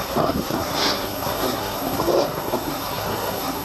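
Steady rumbling hiss of a worn old film or tape soundtrack, with a few faint brief knocks in it.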